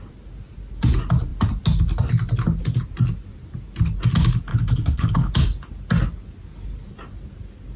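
Typing on a computer keyboard: a run of quick, irregular keystrokes that grow fainter and sparser near the end.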